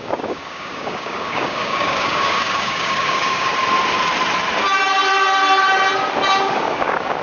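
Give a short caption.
Diesel-hauled passenger train approaching and passing close by on the rails.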